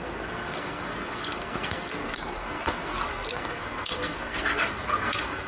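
Close-up eating sounds of crispy fried field frog: chewing and mouth noises with a handful of short, sharp crunches and clicks scattered through, over a low steady background.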